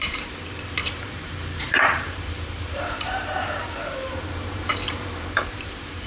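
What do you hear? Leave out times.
Metal spoon scraping and clinking against a ceramic bowl while mixing chopped raw beef with seasonings. A few scattered sharp clinks.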